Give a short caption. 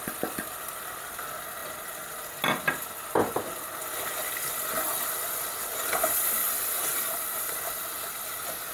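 Onion-tomato masala sizzling steadily in a stainless steel saucepan as the spices fry, stirred with a wooden spoon that knocks sharply against the pan several times.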